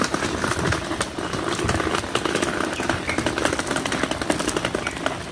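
Small wheels of a shopping trolley rattling over grooved, wet paving, a rapid irregular clatter. The wheels are noisy on this surface.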